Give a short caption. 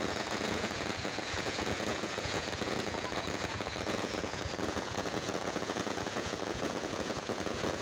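Fireworks going off in a dense, continuous run of bursts and crackling pops, with no pause.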